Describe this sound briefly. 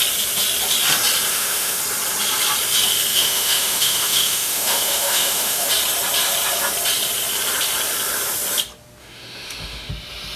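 Airbrush spraying paint.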